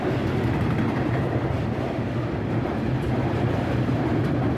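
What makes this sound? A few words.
freight train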